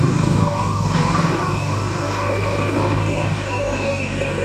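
A steady low engine drone with an even, fine pulse, holding level throughout.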